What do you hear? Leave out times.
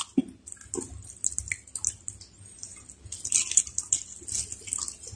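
Close-up eating sounds: wet chewing, smacking and squelching as saucy chicken kaldereta and fried chicken fillet are torn by hand and bitten, in scattered short clicks and wet bursts.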